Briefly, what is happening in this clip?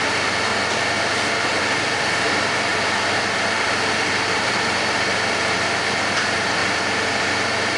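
Interior of a Moscow Metro 81-760/761 Oka car as the train runs into a station and stops.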